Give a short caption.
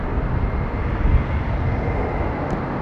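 City street traffic ambience: a steady wash of traffic noise.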